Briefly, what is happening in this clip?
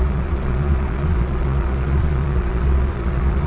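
Inside a Siemens S70 streetcar standing at a stop: the car's onboard equipment runs with a steady low rumble and a constant hum tone.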